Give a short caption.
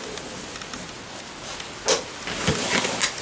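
Small handling sounds of a person moving on a sofa with a book and a mug.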